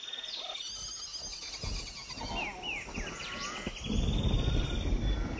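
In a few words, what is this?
birds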